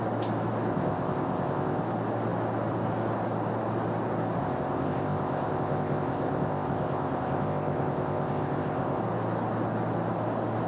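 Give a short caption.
Steady in-flight cabin noise inside a Boeing 747-400: the rush of airflow and the drone of its four GE CF6-80C2 engines, with a strong low hum under it.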